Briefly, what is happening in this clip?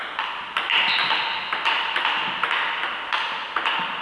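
Table tennis rallies.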